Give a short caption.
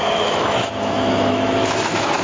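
Upright vacuum cleaner running as it sucks up a pile of small, hard debris from carpet, with a dense crackling and rattling of pieces striking the nozzle and rushing up the hose.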